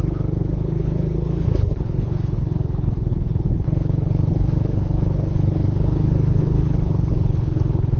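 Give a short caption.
Motorcycle engine running steadily while riding along a rough dirt road.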